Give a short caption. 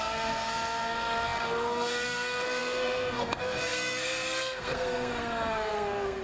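Ferrari F355 Spider's V8 with a Capristo stage three exhaust, Fabspeed headers and high-flow catalytic converters, accelerating hard through the gears. The pitch climbs on each pull and drops at each upshift, with easing off between runs.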